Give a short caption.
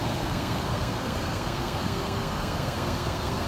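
Floodwater of a river in spate rushing past bridge piers: a loud, steady torrent.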